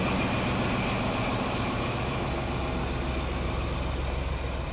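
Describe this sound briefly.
Diesel locomotive engines running loudly at close range.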